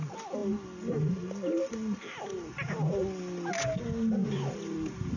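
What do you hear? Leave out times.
Several wild animals snarling and growling at once in overlapping, wavering calls.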